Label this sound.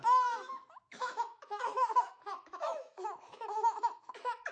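baby laughter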